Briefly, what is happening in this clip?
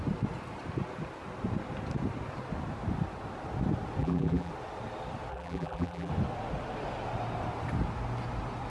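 Wind buffeting the microphone over a low, steady engine hum.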